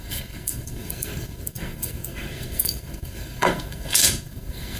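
Hands handling a smartwatch and its box: light clicks and taps, then two short, louder scuffs a little over halfway through, the second the loudest.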